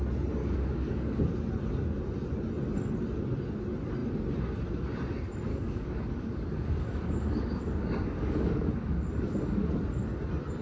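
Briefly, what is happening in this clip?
Seoul Metro Line 4 electric train running at speed, heard from inside the carriage: a steady low rumble of wheels and running gear on the rails.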